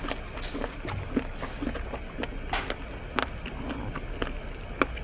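Close-miked mukbang sounds: scattered soft, wet clicks and ticks of chewing and of raw squid being handled with gloved hands, a few sharper clicks about three and five seconds in.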